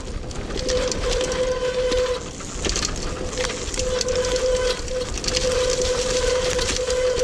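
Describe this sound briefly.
All-terrain wheelchair rolling down a rough dirt and grass track: a low rumble from the wheels and wind, with a steady mid-pitched whine from the chair that cuts out briefly several times.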